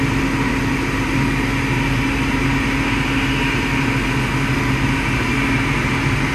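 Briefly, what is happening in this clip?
Steady low engine hum with a constant drone during the pushback of an Ilyushin Il-76TD cargo jet, its main engines not yet started.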